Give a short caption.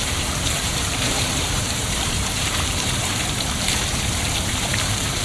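Steady, unbroken rushing noise spread evenly from low to high pitches, with no distinct events in it.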